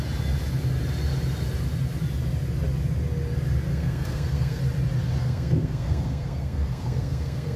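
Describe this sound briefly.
Steady low rumble of a car being driven along a road: engine and tyre noise from the filming car.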